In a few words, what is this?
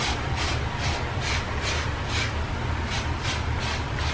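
hairbrush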